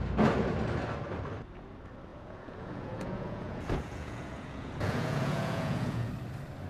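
Car sounds: a car door shutting with a sharp knock about three and a half seconds in, then the car's engine and tyres as it drives off, louder for a second or two.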